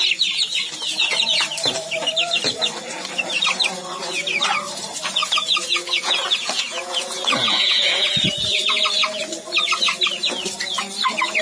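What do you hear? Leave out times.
A flock of young kampung chickens clucking and peeping without pause, many short high peeps over lower clucks.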